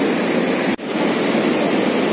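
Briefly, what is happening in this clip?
Steady, loud rush of floodwater pouring through a dam gate and churning in the spillway below.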